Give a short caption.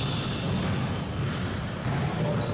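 Basketball game in a gym: a ball bouncing on the court floor, short high squeaks from sneakers on the hardwood, and a low din of the hall.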